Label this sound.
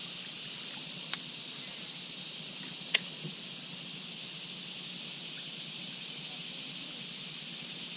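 insects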